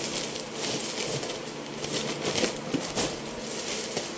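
Plastic poly mailer bags and clothing packaging rustling and crinkling as they are handled and shuffled, in irregular bursts of crackle.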